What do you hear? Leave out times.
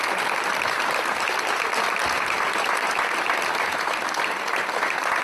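Theatre audience applauding steadily, dense clapping from many hands, as a guest is welcomed onto the stage.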